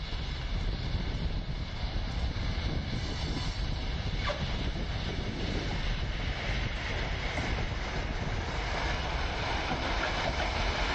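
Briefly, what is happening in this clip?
Ballast regulator at work on the track: its engine running under load while its ploughs and sweeper shape and sweep the crushed-stone ballast, a loud, steady grinding rush.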